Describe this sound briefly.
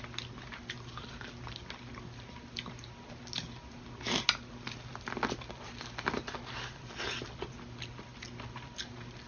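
A person chewing and biting into boiled corn on the cob: irregular wet crunches and small mouth clicks, scattered and uneven.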